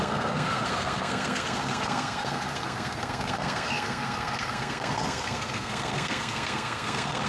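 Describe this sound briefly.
Motorcycle engines running, mixed with indistinct voices of people nearby.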